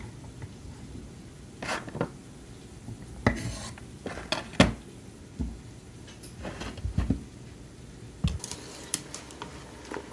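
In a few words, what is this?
knife chopping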